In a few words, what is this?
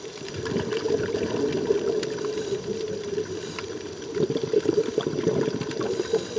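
scuba bubbles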